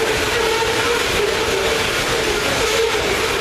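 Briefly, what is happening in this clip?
Loaded coal hopper cars of a freight train rolling past: a steady rumble and rattle of steel wheels on rail, with a wavering mid-pitched tone held under it.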